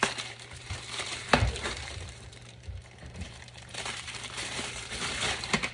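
Clear plastic packaging crinkling as a leather bag strap with metal clips is pulled out of it by hand. There are two sharp clicks, one just after the start and a louder one about one and a half seconds in, and a denser run of crinkling near the end.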